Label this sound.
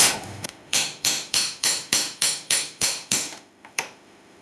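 ratchet wrench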